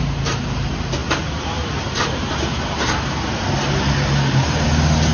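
Road traffic: a heavy vehicle's engine running with a low, steady hum that shifts in pitch, and scattered sharp clicks, one louder near the end, over faint background voices.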